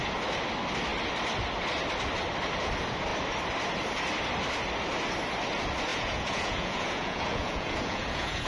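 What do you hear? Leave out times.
Express passenger train running at speed, its wheels going over the rails, heard from the side of a coach.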